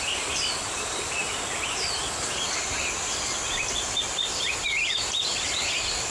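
Small birds chirping in quick short calls, busier about halfway through, over a steady high insect drone and outdoor background noise.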